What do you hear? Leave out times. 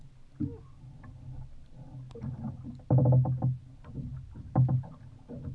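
Small waves slapping against the hull of a flats skiff at rest, with irregular knocks over a low rumble.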